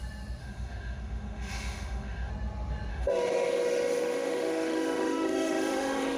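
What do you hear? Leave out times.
Approaching CSX coal train: low rumble of the lead diesel locomotive and its wheels.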